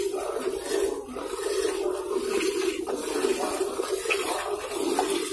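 Milk squirting from a cow's teats into a steel pail during hand milking, a run of short squirts repeating about every half second to a second, over a steady hum.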